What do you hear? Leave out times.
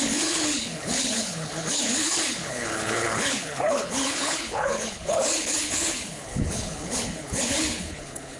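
Kyosho FO-XX GP's small nitro glow engine revving up and down as the RC truck is driven over grass, its pitch rising and falling with the throttle.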